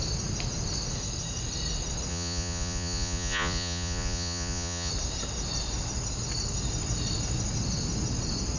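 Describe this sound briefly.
Insects stridulating.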